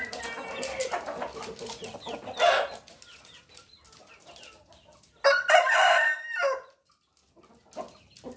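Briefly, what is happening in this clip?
Pakhoy gamecock rooster clucking and calling.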